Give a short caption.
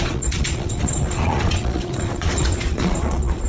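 Dog's claws clicking irregularly on a hard wood-look floor as it walks about searching, faint throughout.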